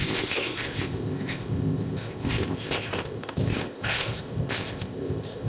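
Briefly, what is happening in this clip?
Paper book pages being turned and handled.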